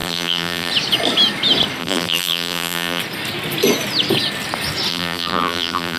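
A flock of young chickens peeping with many short, high chirps, joined by a few lower clucking calls in the second half. A sharp click comes a little over one and a half seconds in.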